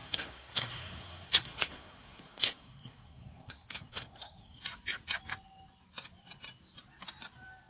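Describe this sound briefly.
Metal ladle clinking and scraping against a steel wok: a run of sharp clicks, some leaving a brief metallic ring.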